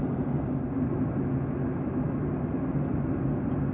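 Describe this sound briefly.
Steady in-flight cabin noise of a Boeing 737 MAX 8 heard from inside the cabin: the even rush of its CFM LEAP-1B engines and airflow, with a constant low drone underneath.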